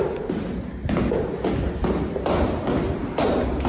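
Footsteps on a hard floor and steps: a string of separate short knocks, roughly one every half second to a second, as someone walks.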